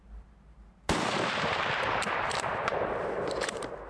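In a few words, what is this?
rifle shot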